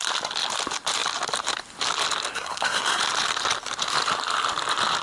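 Packaging being handled during an unboxing: a steady crinkling and rustling with scattered sharp clicks.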